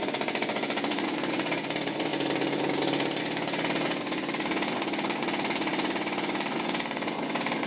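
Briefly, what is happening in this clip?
Shindaiwa power broom's small two-stroke engine idling steadily.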